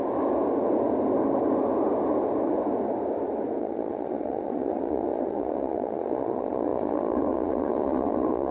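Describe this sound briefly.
Steady rushing wind at sea, swelling and easing slowly.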